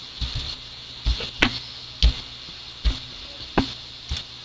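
Computer mouse clicks: about seven short, sharp clicks at uneven intervals, the loudest about one and a half seconds in, over a faint steady hum.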